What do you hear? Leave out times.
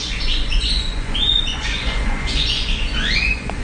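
European goldfinch singing: a continuous run of fast, high twittering notes and trills with quick up-and-down sweeps, never breaking off.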